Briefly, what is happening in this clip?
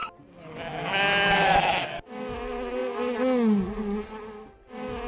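A sequence of different animal sounds. Short repeated calls come first.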